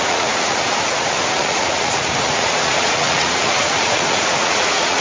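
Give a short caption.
Heavy rain pouring down onto a road, a dense steady hiss.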